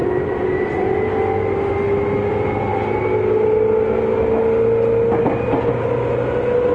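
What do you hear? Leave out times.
Seibu 2000 series electric train's traction motors whining from inside the carriage as it accelerates away from a station.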